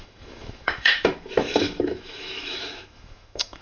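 Wooden boards handled on a workbench: a few sharp knocks about a second in, then a soft rubbing scrape, and a single click near the end.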